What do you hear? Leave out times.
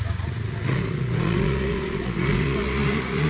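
Side-by-side UTV engine revving up and down again and again, its pitch climbing in several long throttle surges and dropping back between them as it runs a barrel course around cones.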